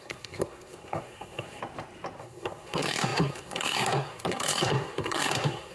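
Hand ratchet wrench being cranked: a few light clicks and taps, then about two and a half seconds in four short strokes of rapid ratchet clicking.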